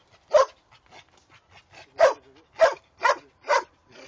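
A young Posavac hound (Posavski gonič) bays at a wild boar in a training pen. It gives six sharp barks: two, then a pause of about a second and a half, then four in quick succession.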